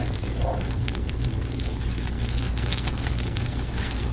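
Hands kneading and pressing on a bare back, with scattered faint crackles and rubbing of skin over a steady low hum.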